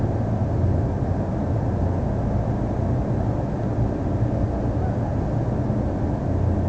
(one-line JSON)
{"title": "Crescent Heights, Calgary, AB, Canada - thing that was on a wall", "date": "2015-12-08 03:40:00", "description": "In the desperate search for things that buzzed or created its own ambient noise, I found a weird box on a wall. Annnnd this was the weird box. I used a glove as a wind sock but I think it worked pretty okay\nZoom H4N Recorder", "latitude": "51.05", "longitude": "-114.05", "altitude": "1051", "timezone": "America/Edmonton"}